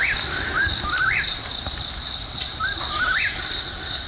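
Eastern whip-poor-will singing its repeated 'whip-poor-will' call, three calls with a short pause before the last, each ending on a rising note.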